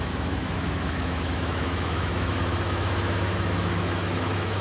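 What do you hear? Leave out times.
Steady low mechanical hum with a few faint steady tones and no sudden sounds.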